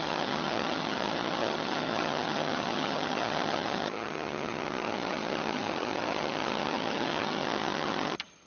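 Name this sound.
stream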